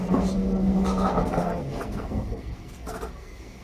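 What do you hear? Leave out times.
Orona lift's sliding car doors closing: a thump.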